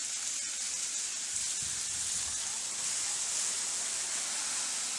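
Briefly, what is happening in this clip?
Rain falling on a wet street and pavement during a tropical cyclone.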